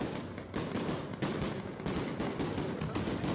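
Fireworks display at close range: a loud, dense barrage of overlapping bangs and crackling bursts with no pauses between them.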